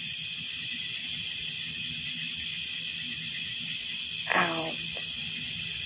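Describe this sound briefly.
Steady chorus of night insects shrilling in several high, even bands.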